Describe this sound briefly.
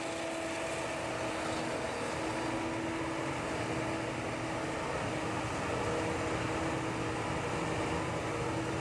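Claas Jaguar 870 self-propelled forage harvester running under load as it chops maize, a steady engine drone over the hiss of the crop going through.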